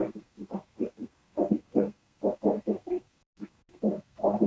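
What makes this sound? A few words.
marker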